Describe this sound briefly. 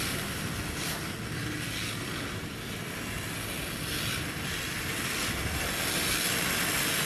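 RC drift cars on D-Like RE-R Hybrid chassis sliding on asphalt: a steady rushing hiss of hard plastic drift tyres scraping the surface, mixed with the whir of the electric drivetrain.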